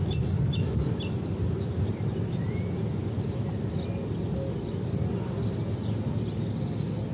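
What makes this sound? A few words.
songbird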